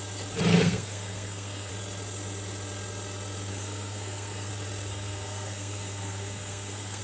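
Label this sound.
sewing machine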